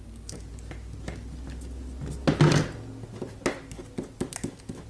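Hands handling a glued paper-covered cardboard book cover on a cutting mat: light rustles and taps, with one solid thump about two and a half seconds in and a few sharp taps after it.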